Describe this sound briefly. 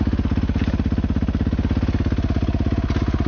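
Suzuki RMX450Z dirt bike's single-cylinder four-stroke engine running under way, its note rising and falling with the throttle.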